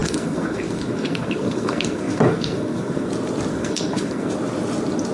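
Wooden chopsticks stirring a wet flour, cornstarch and water batter in a ceramic bowl, with soft squishing and small scattered ticks. One sharp tap about two seconds in.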